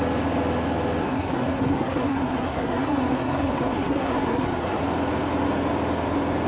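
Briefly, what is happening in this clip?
Kubota tractor's diesel engine running steadily under work.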